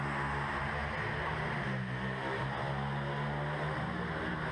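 Several 125cc pitbike engines running hard on a track, a dense steady buzz with overlapping engine notes that rise and fall as the riders accelerate and back off.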